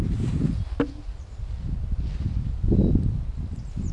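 Footsteps crunching through dry leaf litter and grass with a low rumble underneath, swelling with each stride, and a single sharp crack about a second in.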